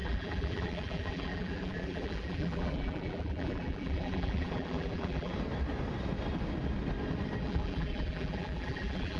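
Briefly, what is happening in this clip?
Freight train of loaded tank cars rolling steadily past close by: a continuous rumble and clatter of steel wheels on rail, with a faint high wheel squeal coming and going.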